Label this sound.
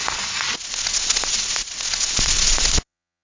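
static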